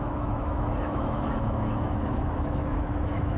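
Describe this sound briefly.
Steady roar of highway traffic with a steady low hum running underneath.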